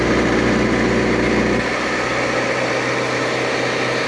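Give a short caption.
Engine of a truck-mounted crane running steadily, its pitch sliding up and down at times. The sound drops and changes abruptly several times.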